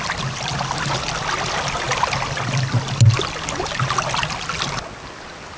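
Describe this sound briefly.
Rushing, splashing stream water.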